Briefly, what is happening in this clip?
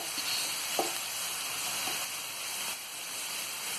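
Chopped onion and a ground cumin, green chilli and garlic paste frying in oil in a pan: a steady sizzle, with a wooden spatula stirring and scraping through it and a few faint ticks.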